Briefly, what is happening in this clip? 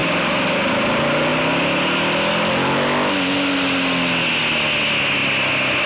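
Motorcycle engine heard from on board, its revs climbing as it pulls out of bends and dropping away as it slows for the next, several times over, under a steady rush of wind and road noise.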